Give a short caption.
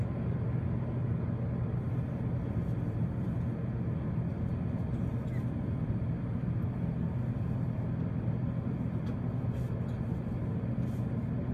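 Steady drone of an Airbus A380's Rolls-Royce Trent 900 engines and airflow heard inside the cabin over the wing, in flight after takeoff, with a low hum under a broad rush.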